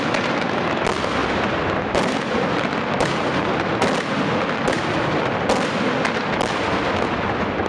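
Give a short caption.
Daytime fireworks display.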